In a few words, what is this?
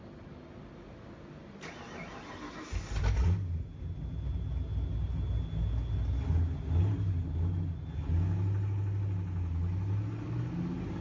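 car engine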